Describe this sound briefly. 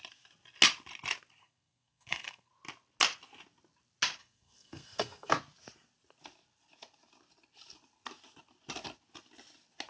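Plastic DVD cases being handled: irregular clicks and snaps as cases are turned over and a case is opened, with some rustling in between.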